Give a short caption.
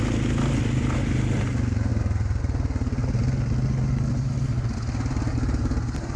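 Motorbike engine running steadily as it rides, its note rising and falling with the throttle.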